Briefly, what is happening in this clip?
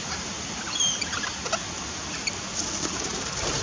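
Parrots at a backyard feeder, crimson rosellas among them: short scattered chirps and whistles and a few wing flutters, over a steady high hiss.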